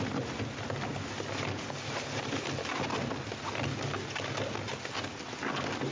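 Rotary shear shredder running under load: its hooked cutter discs tear and crush bulky white bags in a dense, continuous crackling and ripping, with many small snaps, over a steady low drive hum.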